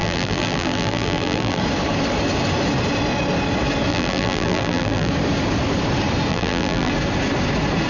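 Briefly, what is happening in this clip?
Freight cars of a mixed freight train rolling past close by at a steady pace: a loud, even rumble and rattle of steel wheels on the rails.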